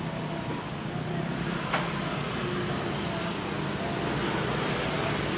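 Steady street traffic noise, with faint voices in the background and one sharp click about two seconds in.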